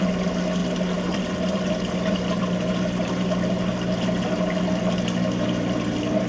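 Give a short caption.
Whirlpool WTW7300DW top-load washer moving water during its rinse-and-spin cycle: water rushing with a steady electric hum from the pump or valve.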